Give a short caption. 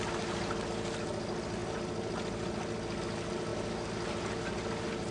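Longtail boat engine running steadily at cruising speed, with water rushing along the hull.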